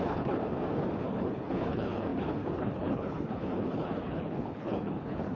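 Wind rushing over the microphone of a moving two-wheeler, with the bike's running noise underneath, at a fairly steady level.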